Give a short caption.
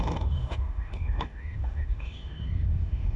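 Wind rumbling on a phone microphone.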